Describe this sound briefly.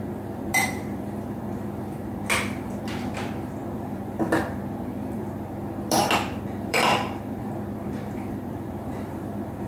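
Metal spoon clinking and scraping against a ceramic mixing bowl and metal mini muffin tins while quiche mixture is spooned into the cups.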